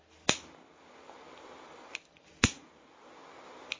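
Disposable lighter being struck: sharp clicks, two loud ones about two seconds apart and a couple of fainter ones, with a faint hiss between them, as the trimmed tag ends of a braided-line fishing knot are burned.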